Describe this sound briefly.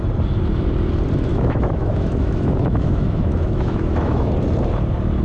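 ATV engine running steadily under way, a continuous drone whose pitch drifts slightly up and down.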